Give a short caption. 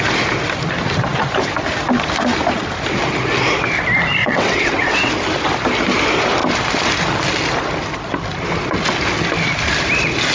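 Goats browsing on leafy branches over wooden pallets: leaves rustling, with scattered sharp knocks and snaps of twigs and hooves on the pallet wood. A bird twitters in three short spells.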